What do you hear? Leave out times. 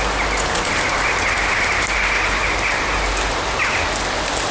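Garden bird-table ambience: scattered short bird chirps and small ticks over a steady outdoor hiss, as a female blackbird pecks seed off the wooden bird table.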